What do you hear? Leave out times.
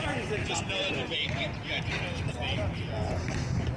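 Several people talking and calling out at once, overlapping and indistinct.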